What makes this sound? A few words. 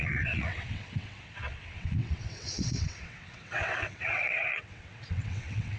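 phone speaker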